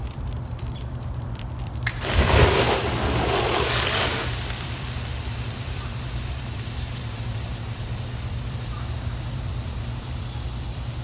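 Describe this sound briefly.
A burning rubber basketball crackles faintly.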